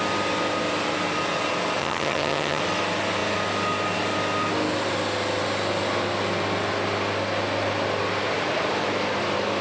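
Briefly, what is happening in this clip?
Portable band sawmill running steadily, its motor and band blade sawing a poplar log as the head travels along it.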